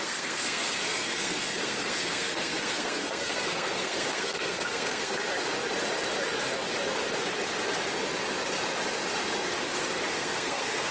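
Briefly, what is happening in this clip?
Freight train of tank cars rolling steadily past at close range: a continuous rumble of wheels on rail with rhythmic clicking as the wheels cross the rail joints.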